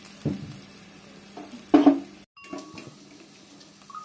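Sliced capsicum, onions, carrots and peanuts sizzling steadily in hot oil in a kadai, with a couple of short knocks, the loudest about two seconds in.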